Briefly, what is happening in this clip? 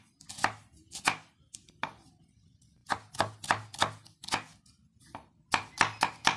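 Kitchen knife chopping a red onion on a round wooden chopping block.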